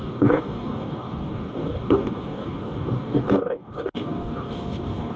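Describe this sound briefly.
Hands handling cardboard and paper-card packaging: five or so scattered sharp taps and short rustles.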